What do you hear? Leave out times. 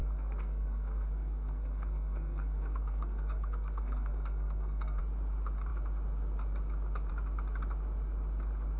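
Computer keyboard typing: quick light key clicks in runs, over a steady low hum.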